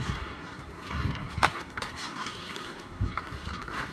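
Ice skates scraping and hockey sticks clacking against a puck on outdoor ice, in irregular strokes, with one sharp crack of a stick on the puck about one and a half seconds in.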